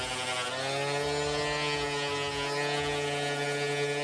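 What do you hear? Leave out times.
Skil electric random orbital sander running steadily on a plastic scooter fairing, its motor hum wavering in pitch now and then as it works the surface, sanding the old paint down for a repaint.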